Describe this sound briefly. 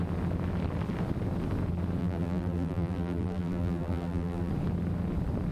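DJI Phantom quadcopter's motors and propellers heard from the onboard camera: a steady whine whose pitch shifts slightly in steps.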